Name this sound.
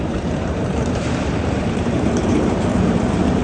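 background noise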